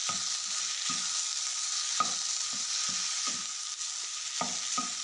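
Spiced mashed-potato filling sizzling in hot oil in a frying pan while a wooden spatula stirs and scrapes it, with a steady hiss and short knocks of the spatula against the pan about two or three times a second.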